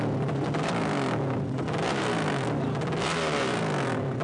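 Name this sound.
motorcycle engine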